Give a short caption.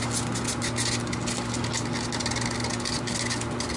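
Sandpaper rubbed by hand in quick short strokes against the edge of a plastic boat-gauge housing, scuffing the plastic so epoxy will grip.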